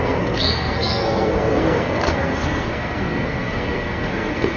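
Steady outdoor background rumble with a faint steady high tone, and two quick high bird chirps about half a second in; a single sharp click comes about halfway through.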